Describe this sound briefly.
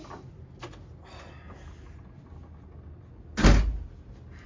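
A room door being handled and opened, with a few sharp clicks and rustles.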